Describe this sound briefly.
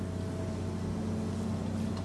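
Hydraulic excavator's diesel engine running steadily under load as the boom swings and dumps sand into a truck.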